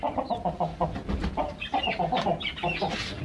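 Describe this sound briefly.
Domestic hens clucking in quick short notes, with a few higher chirps among them.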